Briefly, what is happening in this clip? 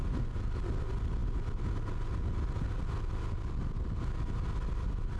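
Engine aboard a motorised outrigger fishing boat (bangka) running loudly and steadily, a deep even drone with a thin steady whine above it.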